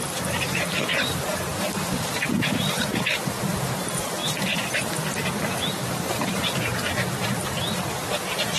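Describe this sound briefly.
Two dogs playing: panting and scattered short play noises as they roll and wrestle on grass.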